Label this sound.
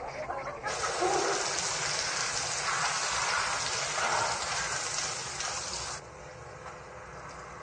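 shower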